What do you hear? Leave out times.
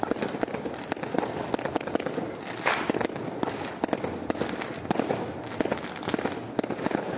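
New Year fireworks and firecrackers going off all around at once: a dense, continuous stream of overlapping bangs and crackles.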